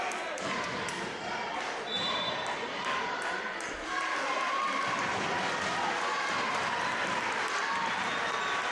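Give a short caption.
Gymnasium crowd talking during a stoppage in play.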